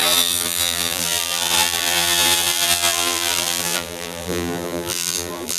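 A bench grinder running, with a loud, even grinding noise for most of the first four seconds. It then gives way to a power drill boring into aluminium sheet in short bursts, two brief runs near the end.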